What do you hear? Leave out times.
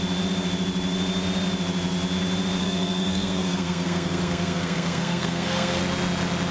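Quadcopter's electric motors and propellers humming close to the microphone.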